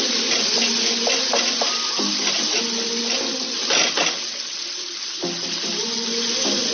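Onions and tomatoes sizzling in oil in a nonstick frying pan, stirred with a spatula that clicks against the pan a few times. A low steady hum runs underneath.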